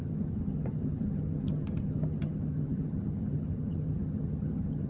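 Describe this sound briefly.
Steady low rumble inside the cabin of an Airbus A321 airliner on the ground.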